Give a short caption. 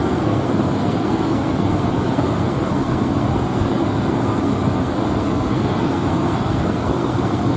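Engines of motorised outrigger fishing boats running in a steady drone, over a continuous wash of surf.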